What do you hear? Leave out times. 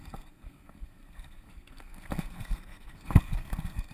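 Wind rumbling over the microphone of a camera on a moving racing bicycle.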